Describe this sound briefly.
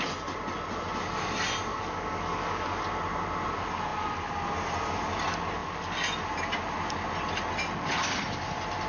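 Diesel locomotive of the Angelina & Neches River Railroad running at low speed while it moves a cut of tank cars, with a steady high whine that wavers in pitch.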